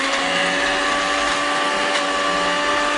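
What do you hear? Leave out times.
Electric countertop blender running under load as it grinds soaked beans and chopped onion into a thick batter.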